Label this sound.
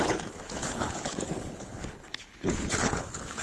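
skis on snow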